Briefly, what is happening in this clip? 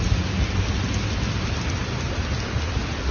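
Heavy rain pouring onto wet streets and pavement, a steady hiss of falling water, across three short clips that cut abruptly from one to the next. The first clip also carries a low steady hum, and a few short low thumps stand out in the later clips.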